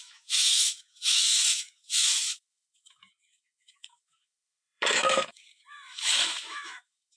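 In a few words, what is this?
vegetable stems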